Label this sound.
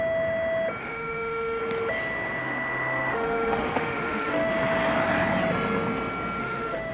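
level crossing alarm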